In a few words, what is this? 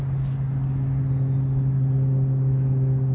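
drone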